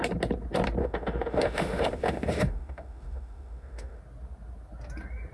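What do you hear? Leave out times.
Hands working small parts and wiring behind a van's dashboard while fitting a USB charger socket and threading on its ring: a run of small clicks, taps and rattles close to the microphone.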